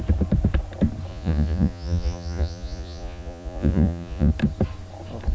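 Computer keyboard keystrokes, irregular clicks as code is typed, over a low steady hum. A brief run of quick high chirps comes about two seconds in.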